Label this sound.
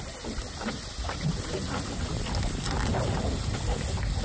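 knife chopping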